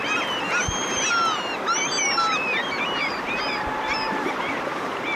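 Several gulls crying, many short rising-and-falling calls overlapping, busiest in the first half and thinning out near the end, over the steady rush of a shallow stream.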